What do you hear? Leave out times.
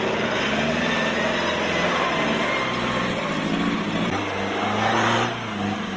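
Engines of extreme 4x4 trial buggies revving hard under load on a steep dirt climb, with a steady noisy wash throughout.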